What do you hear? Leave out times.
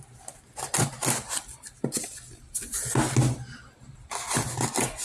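Cardboard shipping box opened by hand: stop-start tearing and scraping of tape and cardboard flaps, and crinkling of the packing paper inside.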